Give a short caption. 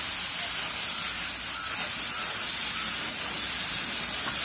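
Jet of water from a hose nozzle spraying onto a car's windows and body panels, rinsing off soap foam: a steady hiss of spray with water spattering off the metal and glass.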